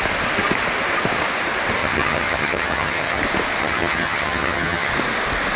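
Steady rush of water from the Urach waterfall's stream running over rocks, with scattered faint clicks.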